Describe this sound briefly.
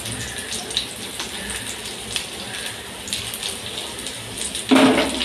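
Chicken seekh kebabs sizzling in hot oil in a frying pan.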